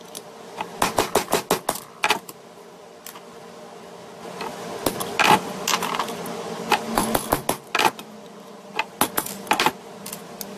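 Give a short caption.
Hammer tapping a steel pin punch to drive the rivets out of a wooden-stocked carpenter's square over a bench anvil: sharp metal taps, some single and some in quick runs of six or seven.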